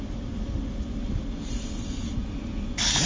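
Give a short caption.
Pneumatic die grinder with a wire end brush.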